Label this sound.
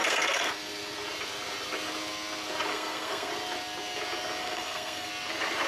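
toy vacuum cleaner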